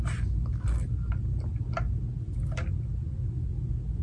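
Sipping through a straw from a lidded plastic tumbler: about four short clicks and sips, over a steady low hum.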